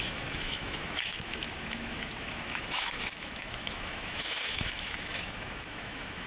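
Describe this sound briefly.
Footsteps crunching on dry fallen leaves, a few irregular crackling crunches.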